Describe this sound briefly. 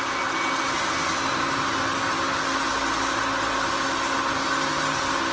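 Hercules Ajax Mazak 18 x 60 gap-bed lathe running steadily, a constant gear whine over a hum.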